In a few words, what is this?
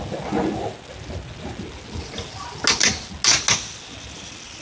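electric spark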